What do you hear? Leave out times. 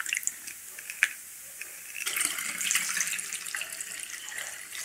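Clear liquid poured from a bottle through a plastic funnel into a ribbed bottle, faint.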